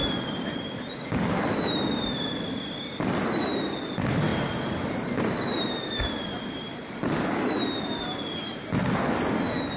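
Aerial fireworks shells bursting one after another, a sharp bang about every one to two seconds, each dying away before the next. A high whistling tone slides down in pitch between the bangs.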